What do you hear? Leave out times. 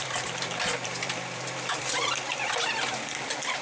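Metal parts and bolts clicking and knocking as an electric skateboard's rear truck is assembled, with short runs of a cordless drill-driver.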